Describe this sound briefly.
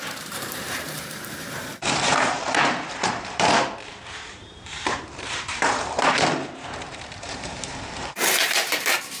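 Skateboard on smooth concrete: wheels rolling, broken by sharp clacks of the tail popping and the board and wheels slapping down, in several bursts of flatground trick attempts.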